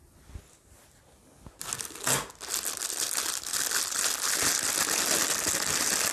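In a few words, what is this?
packaging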